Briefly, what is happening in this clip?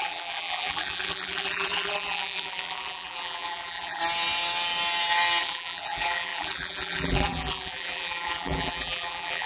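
Handheld angle grinder with a sanding disc grinding the flat of a steel billhook blade made from a chainsaw guide bar. The motor's whine keeps sagging and rising in pitch as the disc is pressed onto and eased off the steel, with a steady gritty hiss and a few short knocks.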